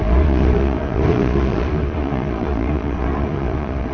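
Yokohama Municipal Subway 3000R train running at speed, heard inside the passenger car: a steady low rumble of wheels and running gear on the rails.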